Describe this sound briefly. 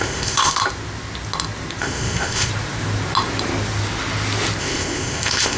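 Caulking gun squeezing silicone sealant into a small plastic end cap held on its nozzle: scattered sharp clicks and taps, irregular.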